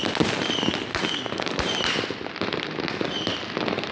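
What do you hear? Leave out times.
Many fireworks going off at once: a dense, irregular run of bangs and crackling pops, near and far.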